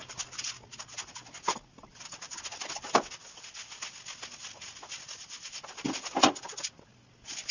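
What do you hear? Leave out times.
Paint roller on an extension pole being rolled over a wall with water-based emulsion paint: a faint rolling noise with scattered clicks and a few louder knocks.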